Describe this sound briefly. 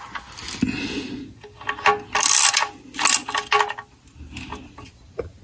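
Socket ratchet on an extension clicking in short bursts as it tightens an oil drain plug into the oil pan.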